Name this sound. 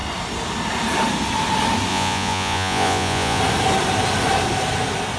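train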